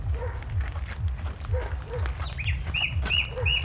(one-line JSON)
{"title": "via San Carlo, Poglianasca Arluno (Milan), usignolo, cascina Poglianasca", "date": "2011-06-19 16:14:00", "description": "Usignolo alla cascina Poglianasca", "latitude": "45.52", "longitude": "8.96", "altitude": "165", "timezone": "Europe/Rome"}